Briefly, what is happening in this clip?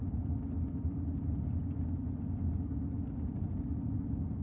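Steady low road and engine noise heard inside a moving car's cabin.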